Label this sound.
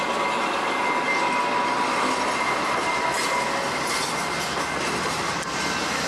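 train horn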